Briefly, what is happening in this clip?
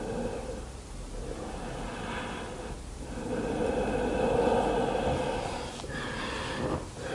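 A person breathing slowly and audibly while holding a seated forward fold in yoga.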